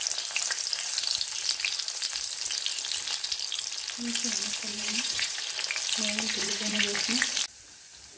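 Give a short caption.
A kitchen knife cutting crisp stuffed chilli fritters on a wooden cutting board, in short intermittent strokes.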